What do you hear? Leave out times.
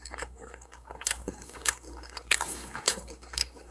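Close-miked biting and chewing of a shrimp pizza slice and its baked crust: a long run of sharp, separate crunches with chewing in between.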